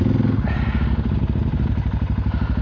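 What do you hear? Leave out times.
Dirt bike engine running under way on single track, revs rising and falling with the throttle.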